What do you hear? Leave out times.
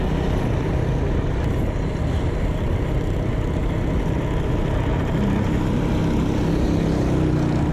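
Motor vehicle engine running steadily under a low rumble.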